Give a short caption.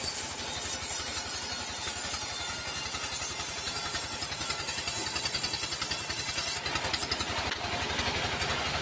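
Diesel engine running steadily to drive a sawmill bandsaw.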